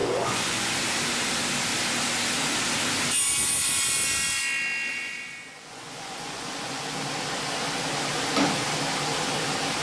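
Table saw running, its blade cutting through a hardwood broom handle for about a second near the middle, then the saw running down. A steady machine noise builds again afterwards, with a short knock near the end.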